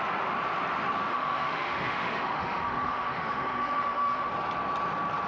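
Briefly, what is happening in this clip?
Wind and road noise from a road bike rolling at speed on textured concrete, with a steady high hum over the rush.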